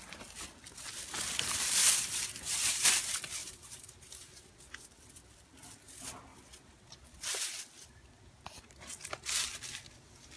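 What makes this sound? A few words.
plastic bag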